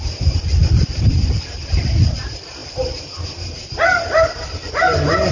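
A dog whining and yelping in a run of short, high, rising-and-falling cries, starting about three and a half seconds in. Before that there are only low rumbles on the microphone.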